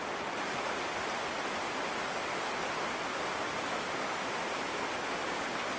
Irrigation waterway, Traffic Sound, The sound of water, Very hot weather
Zoom H2n MS+ XY
Taitung County, Guanshan Township, 7 September